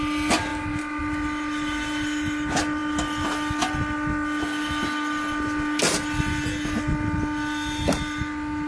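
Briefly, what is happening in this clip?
Log splitter's motor running with a steady hum while the ram pushes a log onto the wedge.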